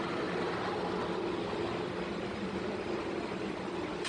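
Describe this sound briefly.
Steady machinery drone in a cruise ship's forward thruster room, from electric motors and ventilation fans running.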